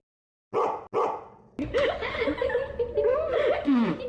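Two short, sharp barks about half a second apart, each trailing off briefly, after a brief dead silence; voices follow.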